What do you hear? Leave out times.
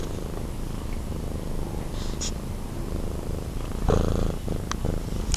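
Domestic cat purring steadily, close to the microphone, with occasional short rustles and clicks.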